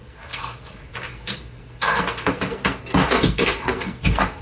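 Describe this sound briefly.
Hard objects clinking, knocking and clattering as things are rummaged through and moved around, in irregular clusters.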